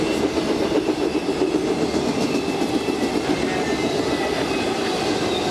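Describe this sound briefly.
Long freight train of autorack cars rolling past: a steady, loud rolling noise of steel wheels on rail, with faint thin high-pitched wheel squeal over it.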